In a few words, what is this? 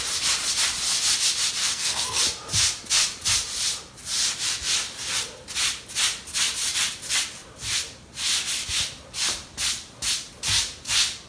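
grout sponge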